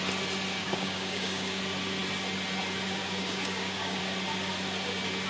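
A steady low machine hum with a constant hiss behind it, and a single click just after the start.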